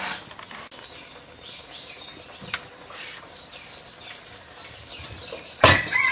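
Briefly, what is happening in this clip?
A cleaver chopping on a wooden chopping board.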